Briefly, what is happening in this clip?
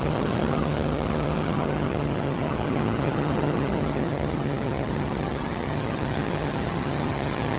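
Ocean surf washing onto a sandy beach: a steady rush of breaking waves that swells and eases slowly.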